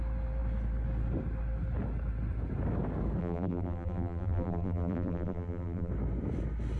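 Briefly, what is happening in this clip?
Heavy diesel earthmoving machinery running steadily under load.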